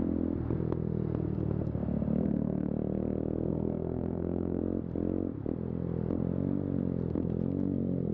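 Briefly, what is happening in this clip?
TVS Apache RTR 200's single-cylinder engine running loud through an aftermarket Akrapovič slip-on exhaust while riding. The exhaust note climbs and falls with the throttle and gear changes.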